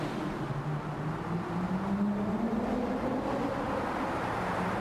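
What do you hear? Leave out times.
Car engines accelerating through a road tunnel, heard from inside a moving car, with tunnel echo.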